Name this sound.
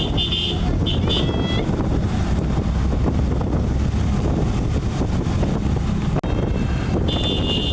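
car horn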